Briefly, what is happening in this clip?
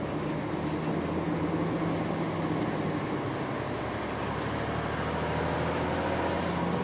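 Truck's diesel engine and road noise heard from inside the cab while driving, a steady drone.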